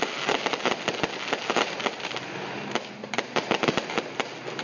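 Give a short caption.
Fireworks display: aerial shells bursting in a rapid, unbroken run of pops and bangs.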